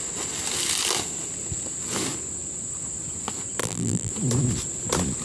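Leaves rustling and stems snapping as leaves are torn off leafy shrubs by hand: a rustle about a second in and another near two seconds, then several sharp snaps in the second half. Under it runs a steady high-pitched insect drone.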